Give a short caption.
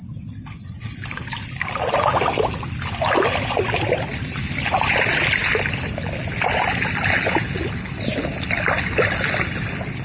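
Baby birds shifting and rustling in a nest of dry reed leaves.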